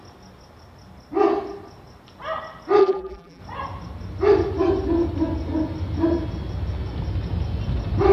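Dog barking: a few single barks, then a quick run of about six barks starting about four and a half seconds in, and one more near the end. Under them, the low rumble of an approaching car grows louder.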